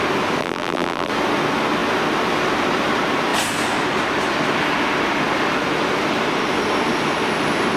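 Steady, even running noise from an automatic tank-shell assembly and spot welding machine line, with one brief sharp click-like sound a little over halfway through.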